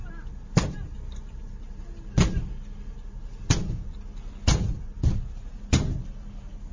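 Hands banging hard on a car, six heavy blows at uneven intervals, over a car engine idling with a steady low hum.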